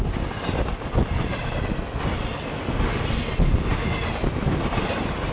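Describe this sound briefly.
BNSF intermodal freight train passing close by: a loud, steady rumble of flatcars carrying highway trailers, with a constant clatter of wheels on the rails.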